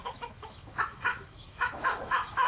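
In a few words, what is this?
chicken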